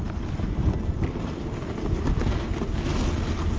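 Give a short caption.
Wind buffeting the microphone of a snowboarder riding downhill, over the hiss of the snowboard sliding on packed snow.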